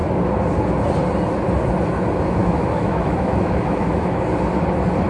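MTR M-train electric multiple unit running along the line, heard from on board: a steady, loud noise of wheels on rail and running gear.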